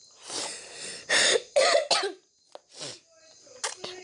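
A person coughing in a short fit of several rough, noisy coughs, the loudest about one and a half seconds in, with a softer one near the end.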